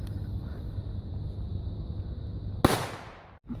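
A single firecracker bang, sharp with a short fading tail, about three seconds in, over a steady low outdoor rumble.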